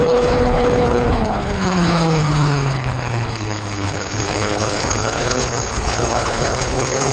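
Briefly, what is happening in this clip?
Rotax 125 cc two-stroke kart engine heard onboard at racing speed.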